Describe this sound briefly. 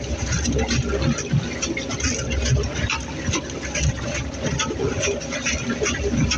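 Small waves lapping and slapping against a moving kayak's hull, heard as irregular ticks and patters with occasional low knocks.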